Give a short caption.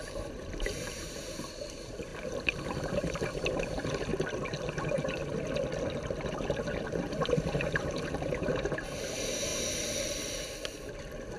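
Underwater ambience on a scuba dive: a steady rushing, crackling background, broken a few times by the loud bubbling rush of a diver's scuba regulator exhaust.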